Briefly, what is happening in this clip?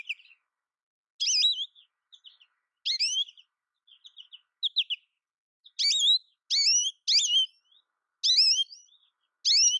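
American goldfinch calling.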